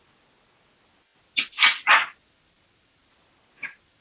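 Three short noisy swishes in quick succession about one and a half seconds in, then a faint brief one near the end, against near silence.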